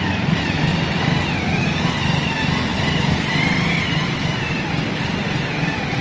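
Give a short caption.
Small commuter motorcycle engine running at low speed, its pitch rising and falling with the throttle as it turns slowly through a figure-eight.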